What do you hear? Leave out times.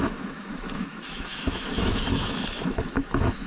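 Wind buffeting the microphone and water sloshing around a kayak, with scattered sharp clicks and knocks from a conventional fishing reel being cranked against a hooked fish.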